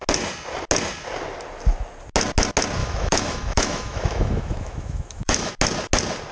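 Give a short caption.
Close gunshots from the shooter's own guns.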